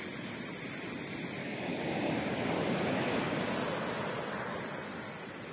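Sea surf: waves breaking and washing up the beach in a steady rush, swelling to its loudest about one and a half to two and a half seconds in and then easing off.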